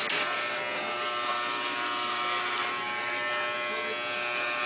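Corded electric hair clippers running steadily, with one sharp click about a third of a second in.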